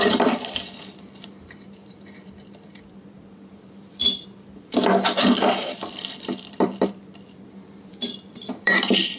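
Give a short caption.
A metal spoon scooping loose-leaf tea from a metal tea tin and tipping it into a porcelain teapot: clinks of metal on metal and porcelain, with the rustle of dry leaves, in several short bursts.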